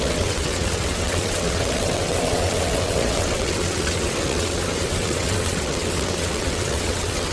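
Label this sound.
thunderstorm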